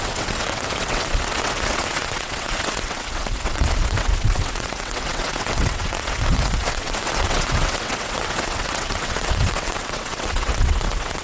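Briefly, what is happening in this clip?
Steady rain pattering down, with a few short low rumbles now and then.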